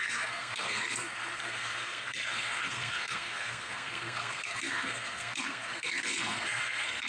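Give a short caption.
Hard-boiled eggs, onion and tomato frying in a metal pan with a steady sizzle, while a utensil stirs and scrapes them against the pan in irregular strokes.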